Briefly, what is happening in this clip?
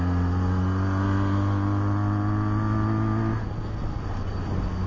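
Benelli 302S motorcycle's parallel-twin engine under way, its pitch climbing as it accelerates and dropping sharply at each of several upshifts.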